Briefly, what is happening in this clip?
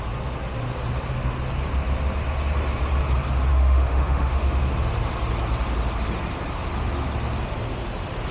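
City street traffic on wet pavement.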